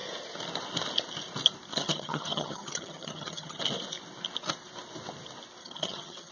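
Close handling noise: rustling with scattered light taps and clicks, thinning out in the last couple of seconds.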